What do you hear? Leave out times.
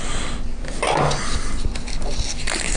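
Plastic shrink-wrap being torn and crumpled off a sealed hardcover book. A few light rustles come first.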